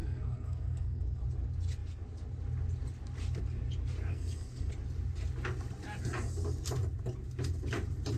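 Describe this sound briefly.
A charter boat's engine running steadily under deck activity.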